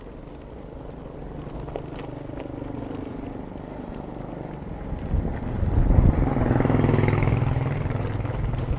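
Steady rumble of a road bike rolling on a wet dirt road, then a motorcycle comes up and passes, its engine loudest about five and a half to seven and a half seconds in and fading near the end.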